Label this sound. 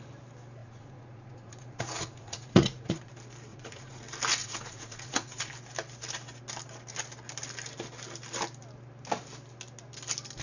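card pack wrapper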